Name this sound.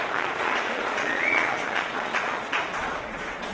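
audience applause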